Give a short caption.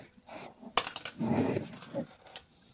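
Small sander parts, a support pin and its foam sleeve, handled and set down on a workbench: rustling with a few sharp clicks.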